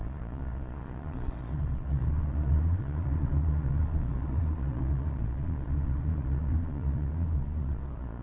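Road and engine noise inside a moving car's cabin: a steady low rumble that grows a little louder about one and a half seconds in and eases off again near the end.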